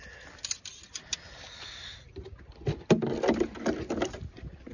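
A catfish being handled into a plastic cooler: a few light clicks, then a loud clunk about three seconds in, followed by knocking and rattling as the cooler lid is held open and the fish on its gripper goes in.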